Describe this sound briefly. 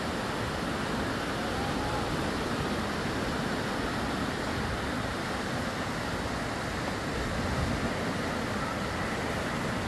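Steady wash of small waves breaking on a sandy beach, with a few faint distant voices.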